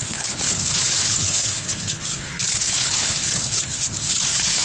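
Dry sand-and-cement clumps crumbling in bare hands: a continuous gritty crunching and sifting, with many small sharp crackles as grains and fragments break off and pour through the fingers.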